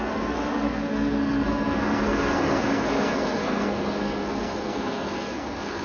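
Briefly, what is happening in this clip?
Diesel-hauled freight train passing.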